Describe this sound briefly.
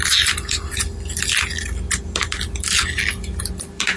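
Sticky slime being peeled from a plastic mold and squeezed by hand, giving many small crackles and pops, with three longer, duller sounds among them.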